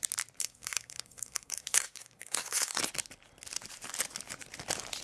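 Foil wrapper of a Magic: The Gathering booster pack being torn open and peeled back by hand, crinkling with quick, irregular crackles.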